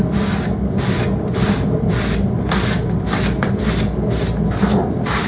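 Cloth rag rubbed back and forth over a wooden board, wiping on wood stain: a rhythmic scrubbing hiss of about three strokes a second, over a steady low hum.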